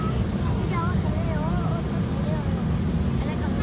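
Steady rumble of road traffic on a nearby bridge, with high voices calling faintly over it and a brief vehicle horn near the end.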